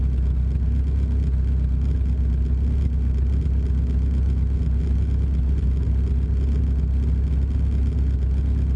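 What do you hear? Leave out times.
Lotus 61 Formula Ford race car's engine running at a steady pitch, a constant low drone with no gear changes or revving.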